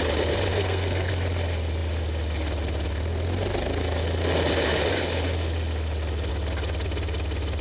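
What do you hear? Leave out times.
Drivetrain and engine running noise of a 2003 Jeep Wrangler with an NV3550 five-speed and NP231 transfer case, picked up under the vehicle beside the driveshaft.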